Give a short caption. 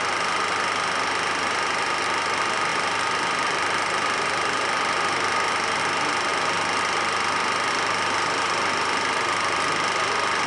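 Home-movie film projector running: a steady mechanical running noise with a constant high whine, unchanging throughout.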